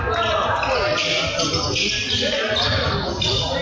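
A basketball dribbled on a wooden gym floor, with repeated dull bounces, along with voices of players and spectators in the hall.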